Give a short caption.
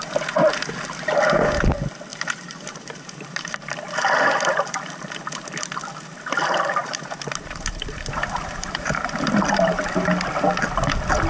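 Muffled water sounds picked up by a camera held underwater while snorkeling: irregular sloshing and gurgling.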